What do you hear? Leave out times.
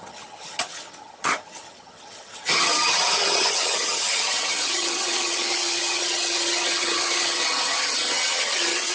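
Table saw motor running steadily.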